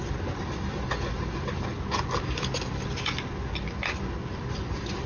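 Small box being opened and handled on a table: a few faint scattered clicks and rustles of cardboard and wrapping over a steady low hum.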